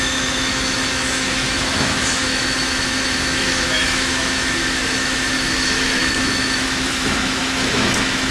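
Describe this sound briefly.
Miyano LM-11 CNC lathe running after being switched on: a steady hum with a whine in it sets in at once.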